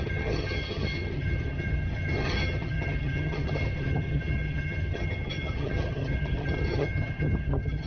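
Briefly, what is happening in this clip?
Coal hopper wagons of a freight train rolling past on a curve: a steady heavy rumble of wheels on rail with scattered clicks from the rail joints, and a steady high-pitched wheel squeal over it.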